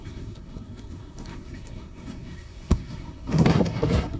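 Mother dog and nursing puppies: soft suckling and snuffling, a sharp click about three seconds in, then a louder, rough snuffling noise lasting well under a second.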